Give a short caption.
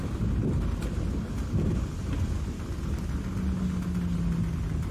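London bus in motion: a steady low rumble of engine and road noise with a few sharp knocks.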